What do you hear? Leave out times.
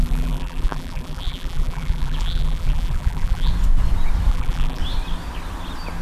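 Small birds chirping in short, scattered calls over a low, uneven rumble.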